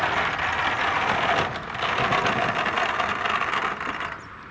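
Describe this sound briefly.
Sawn lumber being handled.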